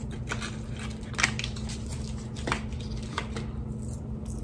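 Sparse, faint clicks and crackles as Pop Rocks are spooned from a paper cup and eaten, with a few irregular sharp ticks a second or so apart.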